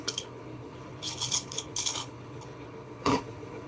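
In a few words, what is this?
dishes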